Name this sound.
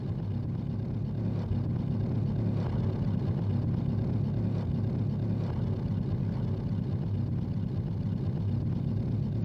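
aircraft engine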